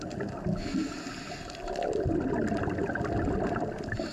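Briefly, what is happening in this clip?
Scuba diver breathing through a regulator underwater, heard through the camera housing.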